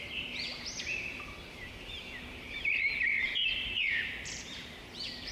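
Small birds chirping: a run of short, quick chirps that rise and fall, loudest from about two and a half to four seconds in.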